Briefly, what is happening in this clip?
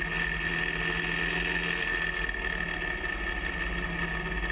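Touring motorcycle's engine running at road speed on a twisting road, its note shifting as the throttle opens and closes through the curves, under heavy wind rumble on a fork-mounted camera's microphone.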